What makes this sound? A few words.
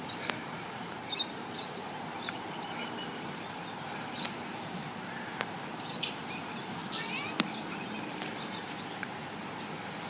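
birds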